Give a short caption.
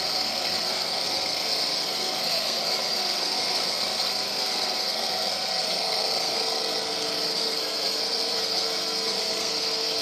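Multi-head, multi-needle quilting machine running at high speed: a loud, steady mechanical whirr with a hissing top and a faint steady hum underneath.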